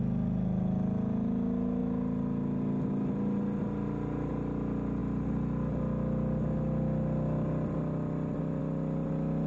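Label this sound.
motorcycle engine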